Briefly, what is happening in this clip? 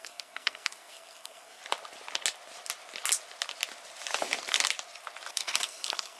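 A cat eating dried bonito flakes (katsuobushi) from a glass bowl.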